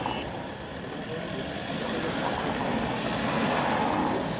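Road traffic: a convoy of cars and SUVs driving past on a city street, a steady rush of engine and tyre noise that swells a little about three seconds in as a vehicle passes close.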